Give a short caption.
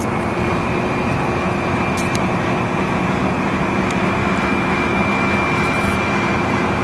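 Twin Traxxas Titan electric motors of a 1:24 scale RC PT boat running at speed: a steady high motor whine over a constant rushing noise.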